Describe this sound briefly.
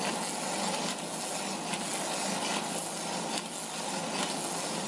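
FK-2 copy-milling machine cutting two wooden blanks into handle shapes.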